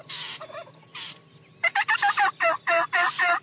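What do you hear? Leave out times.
Wild turkey calling.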